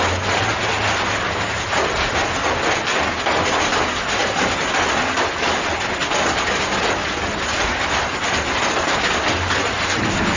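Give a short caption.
Handling noise from a hen being held on a lap and hand-fed: many small clicks and rustles scattered over a steady hiss.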